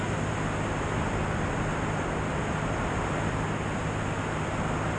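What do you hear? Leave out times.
Light airplane's piston engine and propeller running steadily in cruise, a constant low drone mixed with the rush of airflow.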